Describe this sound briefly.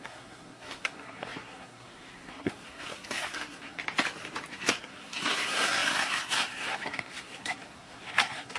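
Objects being handled: scattered light clicks and taps.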